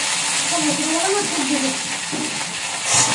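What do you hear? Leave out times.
Food sizzling in hot oil in a wok on a gas stove.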